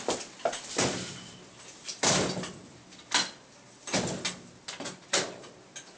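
A door being handled: a string of irregular knocks and clatters, loudest about two and three seconds in.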